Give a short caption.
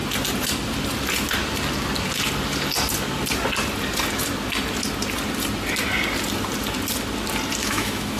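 Hands kneading and squeezing soft homemade butter, faint wet squelching with irregular small clicks and smacks. The butter is being worked with thyme water and salt.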